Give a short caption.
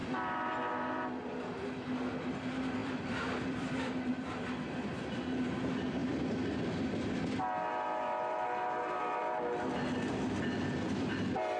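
A freight train of covered hopper cars rumbling past, while a passing Amtrak train's Siemens Charger locomotive sounds its chord horn.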